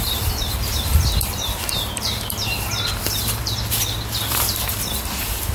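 Outdoor ambience: a small bird chirping in quick short falling notes, about three or four a second, through the first half. Under it runs a low wind rumble on the microphone, with a few footsteps and clicks.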